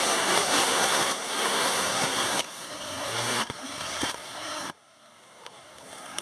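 Rushing whitewater of a river rapid churning and splashing against an inflatable raft's pontoon. The rush drops off sharply about two and a half seconds in and again about four and a half seconds in, then builds back.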